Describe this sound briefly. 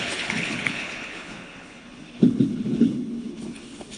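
Audience applauding in a standing ovation.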